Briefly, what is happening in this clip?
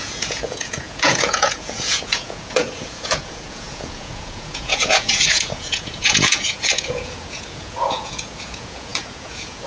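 Hands handling an Aiwa portable cassette player and a plastic cassette adapter.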